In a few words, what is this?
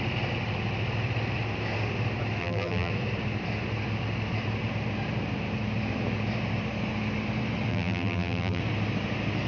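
truck engine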